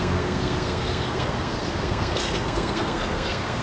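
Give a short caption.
Park ambience: the steady rush of a lake fountain's water jets, with many small birds chirping over it and a low hum of distant city traffic.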